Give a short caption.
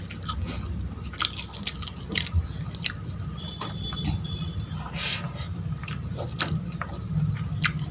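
Close-miked chewing of rice and chicken liver curry.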